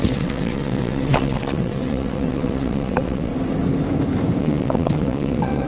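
A car rolling slowly at low speed, heard from inside the cabin as a steady low hum, with a few sharp clicks at intervals of a second or two.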